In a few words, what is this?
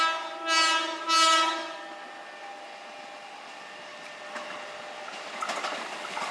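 electric train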